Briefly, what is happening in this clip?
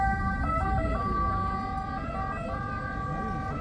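Two-tone ambulance siren.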